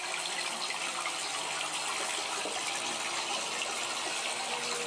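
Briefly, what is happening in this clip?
Steady rushing, gushing water sound running loud and unbroken.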